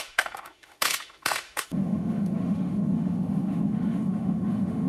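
A hammer striking aluminium drink cans on a wooden stump, five sharp blows in under two seconds as the cans are flattened. About two seconds in it gives way to the steady low noise of a melting furnace burning with cans inside.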